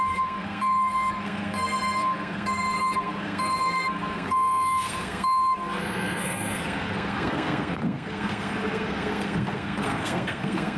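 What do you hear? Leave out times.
Heil rear-loader recycling truck on a Freightliner chassis backing up.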